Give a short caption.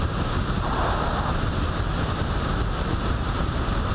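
Steady rush of wind over the microphone mixed with tyre and road noise from a vehicle travelling at road speed.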